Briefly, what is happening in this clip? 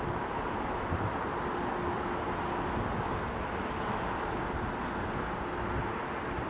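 Airbus A350-1000's Rolls-Royce Trent XWB engines on final approach with the gear down: a steady jet hum with a faint whine, growing a little louder as the airliner nears.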